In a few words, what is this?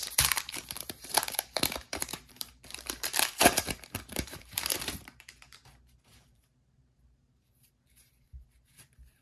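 card pack wrapper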